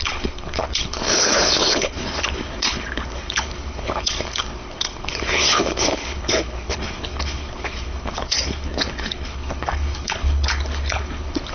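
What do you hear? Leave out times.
Close-up eating of watermelon fruit punch with ice.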